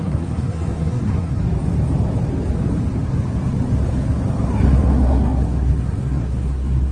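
Steady low outdoor rumble that swells briefly around four and a half seconds in.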